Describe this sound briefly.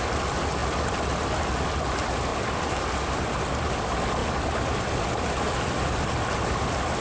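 Shallow river water pouring over a low rock ledge into a small riffle, a steady, unbroken rush.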